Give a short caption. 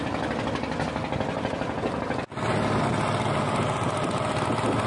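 A small wooden river boat's engine running steadily under way.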